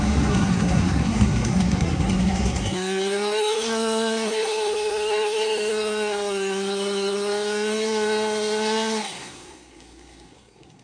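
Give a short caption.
Chainsaw mounted in an Alaskan chainsaw mill, running hard as it rips lengthwise through a hemlock log, in several short stretches.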